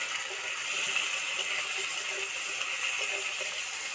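Ginger-garlic paste and potato pieces sizzling in hot mustard oil in a kadai, a steady loud hiss, with a metal spatula scraping and stirring against the pan in quick small strokes.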